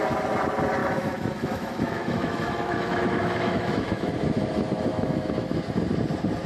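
Helicopter climbing overhead after takeoff: fast, steady rotor chop with a whining tone on top that fades about two and a half seconds in while the chop carries on.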